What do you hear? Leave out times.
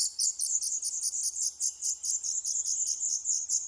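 High-pitched, fast, regular chirring like a cricket's stridulation, going on steadily.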